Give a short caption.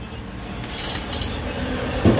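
Light handling noise at a desktop computer: a few soft knocks and clicks.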